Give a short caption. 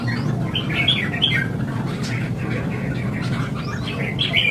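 Caged red-whiskered bulbuls singing against each other in a contest.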